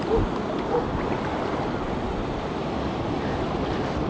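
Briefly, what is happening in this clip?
Shallow seawater sloshing and splashing around a person's legs as they wade through the shallows, with small waves lapping and wind buffeting the microphone.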